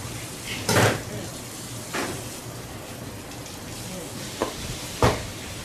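About four sharp knocks over a steady hiss, the strongest about a second in and about five seconds in: a mallet striking the spine of a knife set across a Spanish mackerel's neck, driving the blade through the fish.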